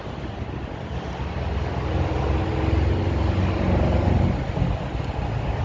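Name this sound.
engine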